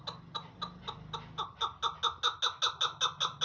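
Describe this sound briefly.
Chukar partridge (chakor) calling.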